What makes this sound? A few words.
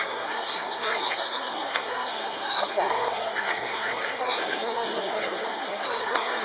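insect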